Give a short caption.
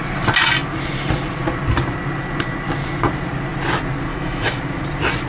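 Kitchen knife cutting salted saury fillets into strips on a wooden cutting board.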